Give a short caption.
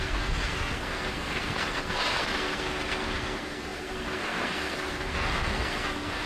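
Wind buffeting the microphone over the hiss and scrape of edges sliding on packed, icy snow.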